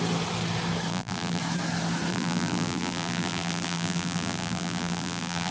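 A motor vehicle engine idling with a steady low hum, over a continuous hiss of rain and wet street.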